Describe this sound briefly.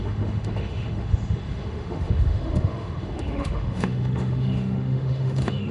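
Kitchen knife cutting and peeling the skin off a pumpkin, with scattered sharp clicks and scrapes.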